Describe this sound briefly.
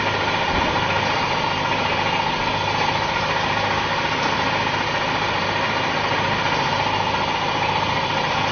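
Boutelje Honey Auger running steadily, its motor-driven auger grinding slabs of crystallised honey: an even machine hum with a constant high-pitched whine over it.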